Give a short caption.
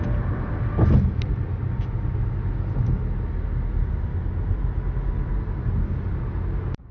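Inside a moving car: steady road and engine rumble at driving speed.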